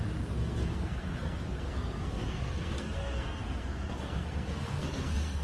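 City street traffic: a steady low rumble of passing vehicles, with a faint click about three seconds in.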